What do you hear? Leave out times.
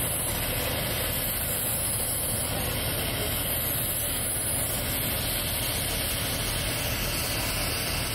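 Steady outdoor background noise with no clear single source.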